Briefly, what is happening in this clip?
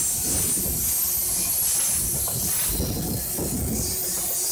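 Freight train cars rolling past at close range: steel wheels clacking over rail joints, with high-pitched wheel squeal drifting in and out.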